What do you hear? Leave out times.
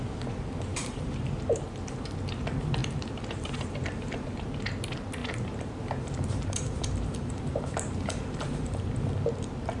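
Newborn kitten suckling milk from a feeding bottle: soft, irregular wet clicks and smacks of its mouth working the nipple.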